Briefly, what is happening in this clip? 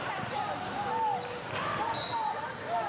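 Basketballs bouncing on a hardwood court in a large hall, over a steady din of many voices, with short high squeaks scattered through.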